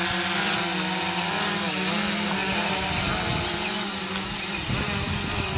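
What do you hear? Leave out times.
Small quadcopter drone flying overhead.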